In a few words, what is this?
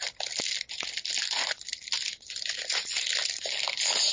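plastic packet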